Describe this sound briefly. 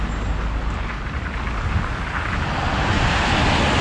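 City road traffic on a wet street: cars passing one after another, their tyres hissing on the wet asphalt.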